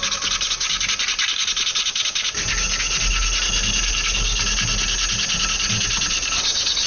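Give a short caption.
600-grit waterproof sandpaper rubbed rapidly back and forth over a stainless steel mini sierra cup, wet-sanding it: a continuous fast scratching of abrasive paper on metal.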